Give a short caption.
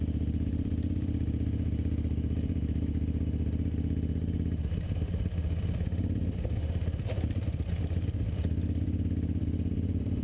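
KTM 950 adventure motorcycle's V-twin engine running at low, fairly steady revs while riding over a rocky dirt track, with the revs dipping and rising a few times. The bike rattles and clatters over the rocks.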